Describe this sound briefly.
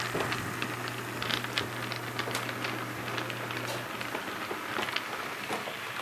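An HO-scale model train rolling past close by.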